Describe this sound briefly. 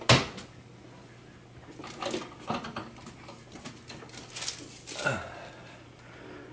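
Handling noises at a microwave oven.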